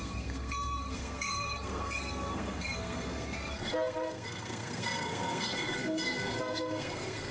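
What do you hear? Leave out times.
Three train recordings in a row. First a Shinkansen bullet train pulls into the station with a steady high tone over its rushing noise.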